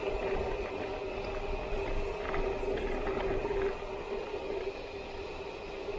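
Wind rushing over the microphone of a bicycle descending a hill at speed, with a steady whine from the rolling bike.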